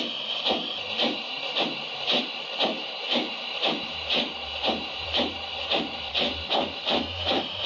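LGB 20273 Rhaetian Railway G-scale model steam locomotive's sound unit giving steady steam chuffs in time with its wheels, about two a second at first and quickening to about three a second near the end. A low hum joins about halfway through.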